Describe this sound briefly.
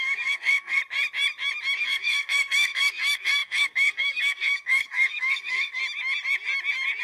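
Peregrine (shaheen) falcon calling: a few spaced calls early on.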